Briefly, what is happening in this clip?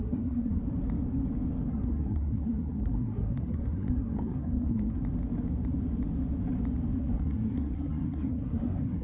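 A motor vehicle's engine idling at a steady pitch.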